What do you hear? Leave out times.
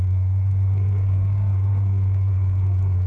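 Motorcycle engine running at low speed, heard from a camera on the front fork.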